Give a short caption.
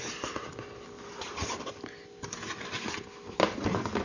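Large cardboard-and-plastic toy box being wrestled open: irregular scraping, rustling and sharp clicks of packaging being pulled and cut.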